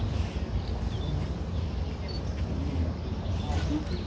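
Outdoor ambience: a steady low rumble, a faint murmur of distant voices, and a few short, high chirps scattered through.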